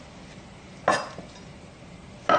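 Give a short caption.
Kitchen knife cutting through thick fried tofu and knocking on a wooden cutting board.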